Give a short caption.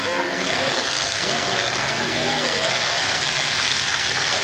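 Demolition derby cars' engines running in a steady din, with people in the crowd talking over it.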